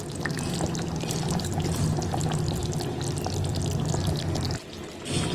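Chicken curry with potatoes simmering in a pan: soft bubbling with scattered small pops over a steady low hum. The hum stops about a second before the end.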